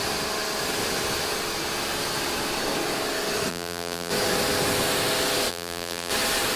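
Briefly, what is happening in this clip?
Electric pressure washer running steadily, its motor humming as the spray gun sends a jet of water hissing onto a car's paint and glass.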